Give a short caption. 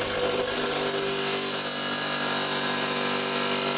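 Electric stone saw running steadily as it cuts open a found stone.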